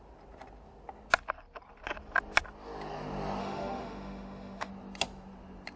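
Sharp clicks and taps of a radiator hose and its fittings being handled: a quick run of about six near the start and a few scattered ones later. A low hum swells and fades in the middle.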